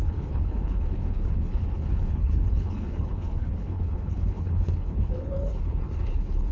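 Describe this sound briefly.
Steady low rumble of a car's engine and road noise heard inside the cabin.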